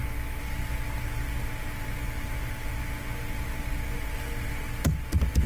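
Steady low hum with a faint hiss, then, about four and a half seconds in, a quick run of about ten sharp computer-keyboard key clicks as a password is typed at the prompt.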